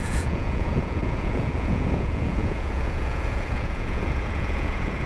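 Moto Guzzi Griso 1200's transverse V-twin running steadily as the bike cruises, mixed with wind rushing over the bike-mounted camera's microphone.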